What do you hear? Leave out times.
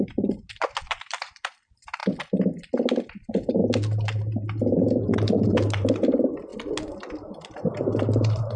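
Croakers drumming underwater, picked up by hydrophones.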